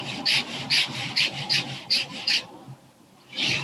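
Black Sharpie marker tip flicked quickly across paper, drawing pine-needle lines: about seven short scratchy strokes a little under half a second apart, then a longer rub near the end.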